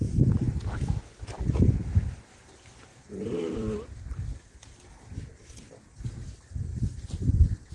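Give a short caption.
Puppies play-fighting.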